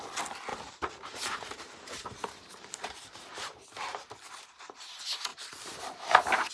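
A page of a large hardcover picture book being turned by hand: paper rustling and sliding in a string of short scrapes, with the loudest rustle about six seconds in.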